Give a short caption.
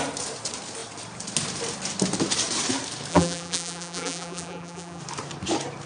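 Chinook dogs running and playing: a rapid patter of paw and claw ticks and scuffles, with a few brief dog whines.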